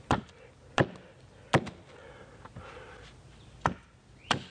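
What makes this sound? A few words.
hatchet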